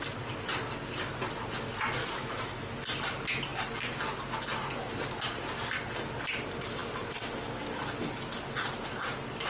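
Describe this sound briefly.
Close-up mouth sounds of a person eating baked chicken wings: irregular chewing smacks and clicks.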